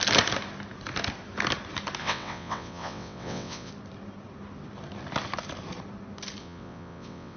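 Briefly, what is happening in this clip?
A plastic pouch of sea salt crinkling as it is handled and opened.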